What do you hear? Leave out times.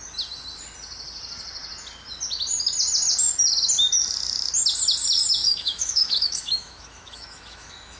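Small songbirds chirping and trilling in several high-pitched bursts, with quieter gaps between them.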